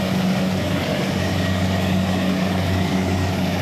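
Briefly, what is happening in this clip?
Kubota DC-70 rice combine harvester's diesel engine running steadily at a constant pitch, with the noise of its harvesting machinery.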